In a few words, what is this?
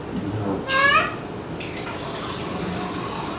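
water tap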